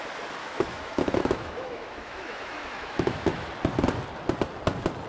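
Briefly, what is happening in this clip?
Aerial firework shells bursting overhead: a quick run of sharp bangs with crackling in between.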